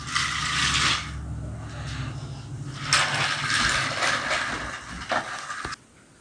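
Small toy car running on a flexible plastic race track: a steady little motor hum with clattering over the track pieces, which stops about six seconds in.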